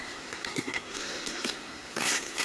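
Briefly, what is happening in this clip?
Wooden baton knocking on the butt of a small full-tang neck knife, driving it into a piece of wood to split it.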